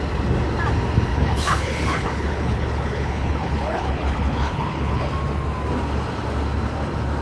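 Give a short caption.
Diesel semi-truck pulling a livestock trailer at low speed, its engine a steady low drone.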